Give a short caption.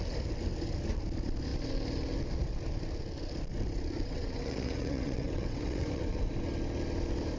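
Ural Tourist sidecar motorcycle's air-cooled flat-twin engine running steadily under way, its pitch rising and falling a little with the throttle, heard from the rider's seat with wind buffeting the microphone.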